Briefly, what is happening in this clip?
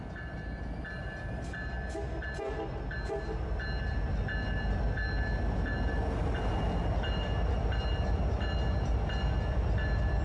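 Diesel freight train approaching and passing.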